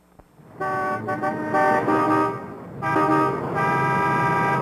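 Car horns honking in a traffic jam. Several horns at different pitches overlap in repeated blasts, starting about a second in.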